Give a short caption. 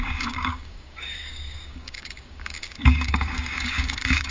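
Wind and handling noise on a GoPro mounted on a model glider's fuselage as the glider is picked up and carried.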